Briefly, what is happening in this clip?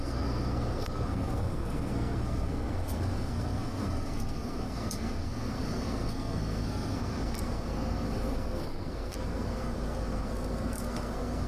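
Steady engine and road rumble inside a moving bus, with a few faint clicks and rattles from the cabin.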